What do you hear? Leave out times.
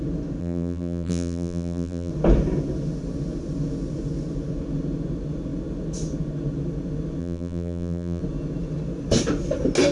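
Driver's cab of a DDZ double-deck electric train running along the line.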